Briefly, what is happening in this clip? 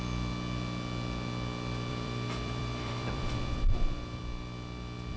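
Steady electrical mains hum from the church's amplified sound system.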